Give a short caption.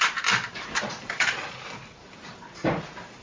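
Dry kindling sticks clicking and knocking as they are laid in a fireplace grate, a quick run of sharp taps and snaps.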